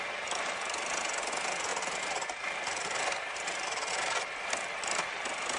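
A turning gouge roughing down a spindle of green wood on a foot-powered treadle lathe: a continuous scraping hiss of the cut, with a few brief breaks.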